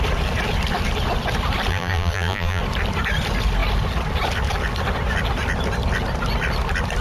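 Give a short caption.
A flock of mallard ducks quacking on the water, with scattered calls from the wider waterfowl flock.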